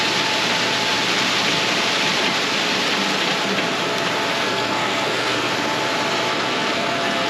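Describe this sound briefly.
Case IH 2388 combine harvester running steadily while harvesting corn: a continuous mechanical rush with a faint wavering whine over it.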